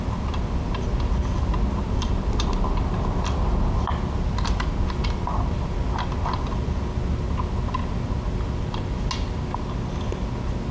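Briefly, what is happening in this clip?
Small irregular clicks and taps of metal parts being handled as a nut is threaded by hand onto the fairlead mount of a Warn ProVantage 2500 winch, with a couple of sharper clicks, over a steady low hum.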